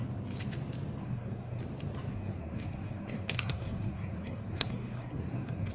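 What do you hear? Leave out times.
Small scissors snipping the slit plastic drinking-straw fronds of a craft palm tree.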